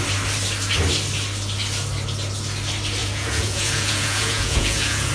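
Handheld shower head spraying water onto a wet dog's coat in a shower stall: a steady hiss of running water, with a steady low hum underneath.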